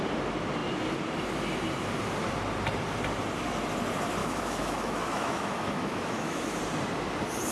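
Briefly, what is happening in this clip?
Class 55 Deltic diesel locomotive, with its twin Napier Deltic two-stroke engines, running loud and steady with a deep rumble.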